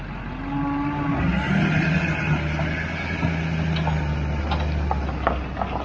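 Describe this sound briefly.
Cattle mooing inside a livestock trailer: a couple of short low calls.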